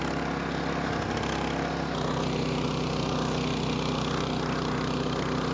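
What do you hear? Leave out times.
Walk-behind flail mower's 8.5 hp engine running steadily under load as its flail shaft cuts through tall grass.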